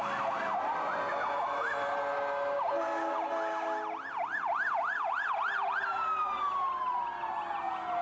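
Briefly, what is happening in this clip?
Sirens from several passing fire trucks sounding at once, overlapping slow wails that rise and fall.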